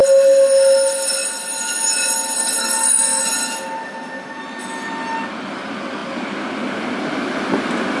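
Steel wheels of an articulated Tatra tram squealing as it rounds a tight curve, a loud ringing squeal of several steady tones that fades out about four to five seconds in. It gives way to the rumble of the tram rolling past, growing louder toward the end.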